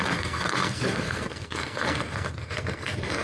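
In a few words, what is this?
plastic bag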